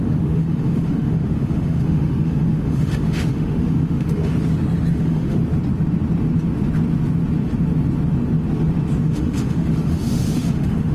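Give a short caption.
Cabin noise inside an Airbus A350-900 taxiing: a steady low rumble from its Rolls-Royce Trent XWB engines at taxi power and the rolling airframe.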